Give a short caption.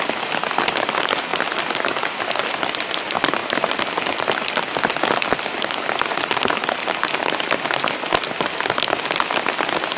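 Steady rain falling, with a dense patter of many sharp raindrop taps close by.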